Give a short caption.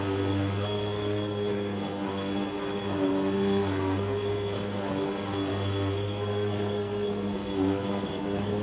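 Upright vacuum cleaner running steadily on carpet: a constant motor drone with a high, steady whine over it.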